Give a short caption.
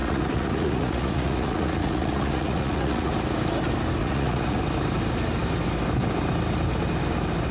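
Tour boat's engine running steadily, with water rushing along the hull.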